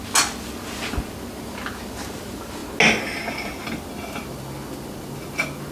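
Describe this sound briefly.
Kitchen utensils and cookware clinking against each other in a few separate knocks.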